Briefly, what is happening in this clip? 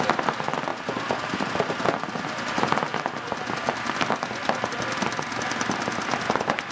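Paintball markers firing rapid streams of shots, a dense, nearly continuous crackle of pops.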